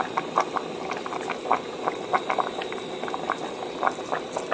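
Stock boiling in a cast iron potjie pot: a steady bubbling hiss with many small, irregular pops.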